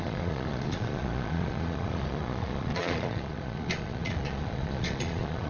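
Steady low mechanical hum of commercial kitchen equipment, with one sharp knock about halfway through and a few light clicks after it.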